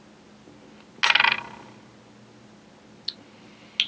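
A short, sudden mouth and breath sound from a man who has just sipped beer from a glass, about a second in and fading within half a second, followed by two faint clicks near the end.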